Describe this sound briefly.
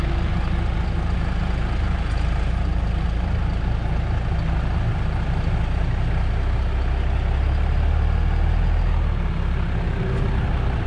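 Diesel engine of a MAN Lion's City GL NG 323 articulated bus running, heard from outside the bus, a deep steady rumble that swells and eases a few times.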